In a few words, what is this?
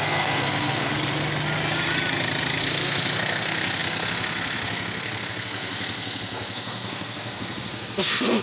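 ATV engine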